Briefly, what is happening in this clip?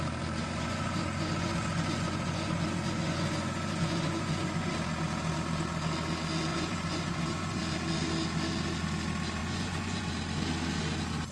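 Ford/New Holland 3930 tractor's 3.3-litre three-cylinder diesel engine running steadily under load while pulling a rotary cutter through grass. A higher whine drifts slowly in pitch above the engine note.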